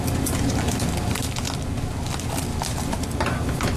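Plastic mailer bag being crinkled and pulled at by hand while struggling to open it: irregular crackles and rustles.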